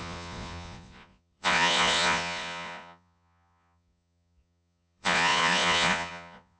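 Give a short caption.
A car engine being started again and again, as separate takes.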